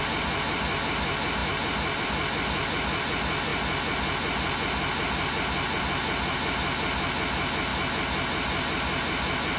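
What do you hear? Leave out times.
CAPRICEP acoustic test signal played from a loudspeaker: a steady, dense hiss-like noise with a fast repeating pattern. It is the excitation for measuring the microphone's impulse and frequency response with a sound shield.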